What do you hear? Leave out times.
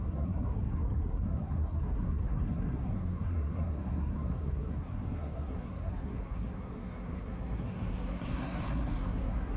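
Car driving slowly through city streets: a steady low engine and road rumble.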